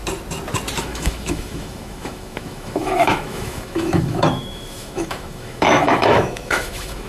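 Metal parts of a grinding machine being handled: scattered light clicks and clinks as the wheel and the nipper holder are fitted, with a louder clatter of knocks about five and a half seconds in.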